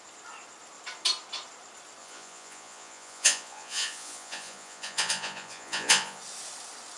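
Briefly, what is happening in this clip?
Spatula clanking and scraping on a flat-top griddle as pancakes are turned: a scattered run of sharp clinks and scrapes.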